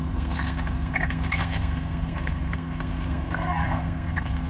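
Baby monkeys moving about: scattered light taps and scuffles over a steady low hum, with one short call about three and a half seconds in.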